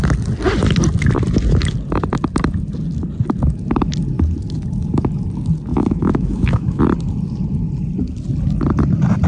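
Underwater sound picked up by a camera submerged while snorkeling: a continuous muffled low rumble of water moving over the camera, with scattered sharp clicks and pops.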